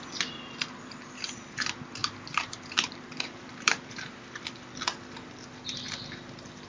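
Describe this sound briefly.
Red fox chewing and crunching meat from a bowl.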